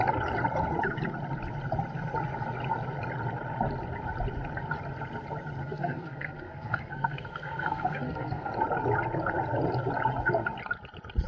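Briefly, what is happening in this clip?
Scuba regulator breathing heard underwater.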